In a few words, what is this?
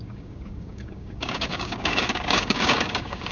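paper bag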